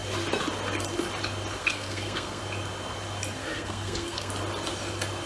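Close-up eating sounds: soft wet chewing and mouth smacks with small clicks of fingers picking at rice and chicken on a plate, over a steady low hum.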